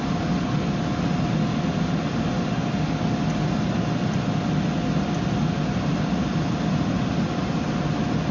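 Steady low hum of the Boeing 777 flight-deck trainer's equipment and ventilation, with a faint constant whine above it.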